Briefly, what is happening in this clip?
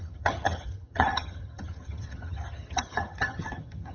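A small upturned stainless-steel bowl clattering and scraping on a hard floor as a golden retriever puppy paws and bats at it, in a run of irregular metallic knocks and rattles.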